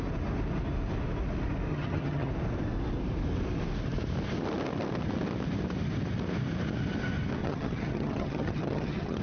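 Steady wind rush and road noise from a moving camper van, filmed at the side window, with wind buffeting the microphone.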